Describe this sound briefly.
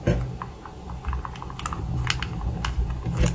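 Fingers handling a plastic computer mouse and pressing its stick-on glide pads onto the underside: scattered, irregular small clicks and taps of fingertips and nails on plastic, over a low rubbing rumble.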